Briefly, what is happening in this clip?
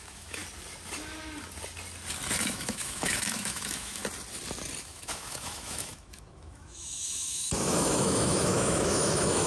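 Lumps of charcoal clattering and knocking as they are poured from a sack into a clay stove.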